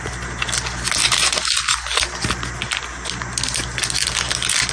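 Foil wrapper of a Pokémon booster pack crinkling faintly as it is handled, in scattered small crackles, a little louder near the end.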